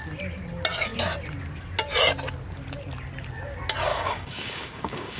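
A metal spoon scraping and stirring thick chicken curry around a metal wok, in a series of uneven scraping strokes.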